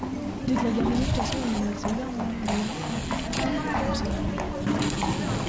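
Horse cantering on a sand arena, its hoofbeats landing as dull, irregular thuds, with a faint voice in the background.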